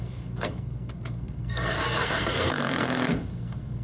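Cordless drill driver running for about a second and a half, driving in the junction box cover screw. It is loudest just before it stops suddenly. A faint click comes about half a second in.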